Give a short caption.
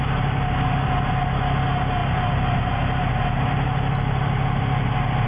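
Truck-mounted rotary snow blower running steadily as it bores into a deep snow bank and throws snow out of its chute: the truck's engine drones low under load, with a steady whine from the blower above it.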